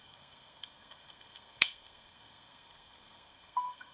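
A charging cable's plug clicking into a Samsung phone's socket: a few faint ticks, then one sharp click a little under two seconds in. Near the end the phone gives a short single-tone beep as it starts charging.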